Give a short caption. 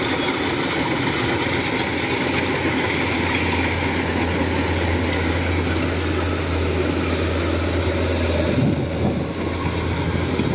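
Kubota DC-105X rice combine harvester running steadily as it cuts and threshes rice, its diesel engine and threshing machinery making a continuous drone.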